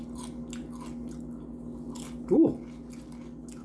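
A person chewing crunchy spicy Doritos tortilla chips loaded with taco toppings: many small crisp crunches and wet chewing sounds. About two and a half seconds in there is one short, loud vocal sound from the eater.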